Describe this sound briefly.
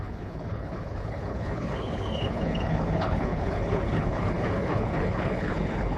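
WDM-3A diesel-electric locomotive with its ALCO 16-cylinder engine passing close by, engine running and wheels rolling on the rails.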